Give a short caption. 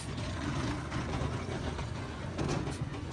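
Automated side-loader garbage truck's lifting arm cycling a wheeled cart: whining as it runs the cart up to tip it into the body and back down, with sharp knocks and clunks of the cart and arm.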